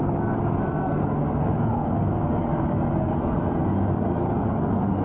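A boat's engine running steadily as the boat cruises slowly by, a continuous low hum with no break.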